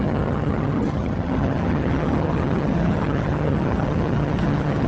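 Busy city-square ambience: a steady rumble of road and tram traffic, growing a little louder about one and a half seconds in.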